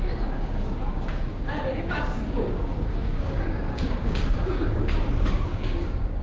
essen, main station, foyer
Das Betreten des Hauptbahnhofes von Essen an einem frühen Nachmittag. Menschen mit Gepäck gehen vorüber, Fragen an der Information - die generelle Atmosphäre.
Walking inside the main station of essen in the early afternoon. People with luggage passing by, questions at the information desk, general atmosphere.
Projekt - Stadtklang//: Hörorte - topographic field recordings and social ambiences
9 June, 19:56